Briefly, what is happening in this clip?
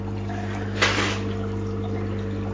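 Small aquarium air pump humming steadily and faintly, with water trickling and bubbling in the tank.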